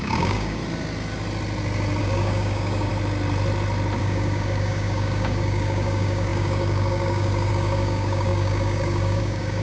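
JCB 3DX backhoe loader's diesel engine working the hydraulics as the backhoe arm lifts a large log, a steady drone that rises in level about two seconds in and then holds. A brief clunk about half a second in.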